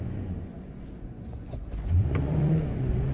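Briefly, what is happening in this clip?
Car engine heard from inside the cabin while driving.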